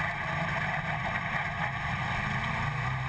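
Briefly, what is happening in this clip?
Onboard sound of a pro stock dirt-track race car's engine at racing speed, loud and steady.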